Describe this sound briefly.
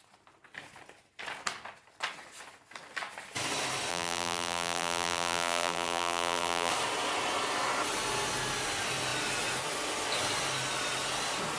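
Rustling and clicking of plastic packaging and paper being handled.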